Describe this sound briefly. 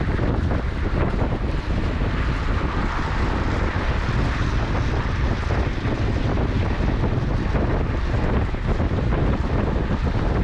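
Wind buffeting the microphone of a camera on a moving track bicycle at speed: a steady, loud, low rumble that never lets up.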